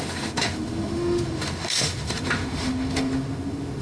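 Empty aluminum soda can being turned against a Sharpie tip and set down on a plywood bench: a few light knocks and clicks, the sharpest about two seconds in.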